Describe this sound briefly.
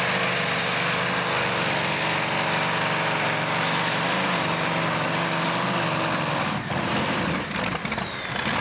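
Curtiss-Wright 18-cylinder twin-row radial aircraft engine in a pulling tractor, running at full power with a steady, slightly wavering drone while hauling the sled.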